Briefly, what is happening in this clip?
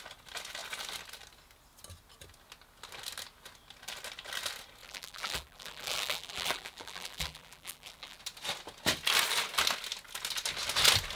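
Plastic bag of frozen berries crinkling and rustling in irregular bursts as it is handled.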